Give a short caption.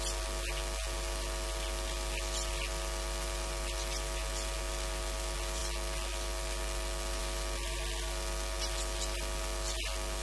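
Steady electrical mains hum with a stack of buzzing overtones and a constant hiss, with a few faint ticks scattered through it.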